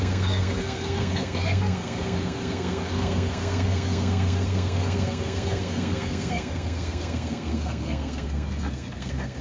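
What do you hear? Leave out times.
Vehicle engine running steadily, heard from inside the cab as it drives up a hill road.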